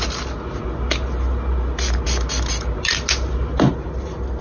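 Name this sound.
patting and clicking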